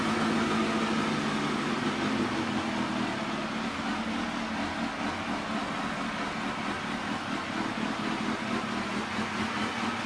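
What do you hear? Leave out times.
2004 Suzuki GSX-R1000's inline-four engine idling steadily through a Yoshimura aftermarket exhaust.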